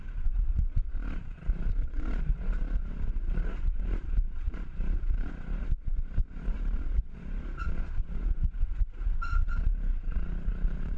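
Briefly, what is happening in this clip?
Dirt bike engine running as the bike is ridden over rough ground, with constant rattling, scraping and knocks from the bike bouncing over the trail.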